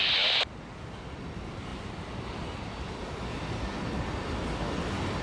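Freight train's covered hopper cars rolling over a steel trestle: a steady rumble of wheels on rail that grows slowly louder. Just under half a second in, a short burst of hiss cuts off abruptly.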